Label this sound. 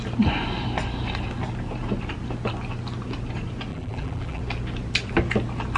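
fork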